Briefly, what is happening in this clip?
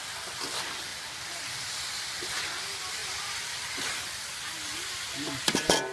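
Food sizzling in a hot wok as it is stir-fried with a metal spatula, the spatula scraping and clicking against the wok.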